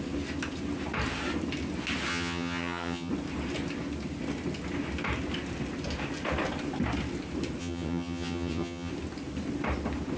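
Wood fire crackling in an open hearth, with scattered sharp pops and a few light knocks of dishes being handled.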